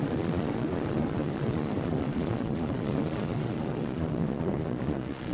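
Wind noise on the microphone over the steady wash of ocean surf breaking on the shore.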